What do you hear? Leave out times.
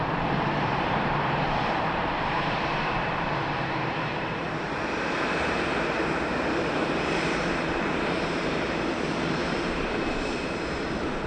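Jet airliner engines running at idle: a steady jet whine over a low rumble.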